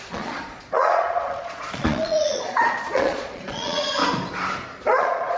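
Young Belgian Malinois barking repeatedly on the leash in bite training, lunging at a decoy's bite pillow. Loud barks about half a second in and again near the end, with more barks and a rising-then-falling whine in between.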